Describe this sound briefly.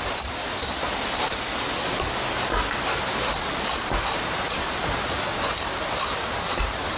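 Wood being worked by hand.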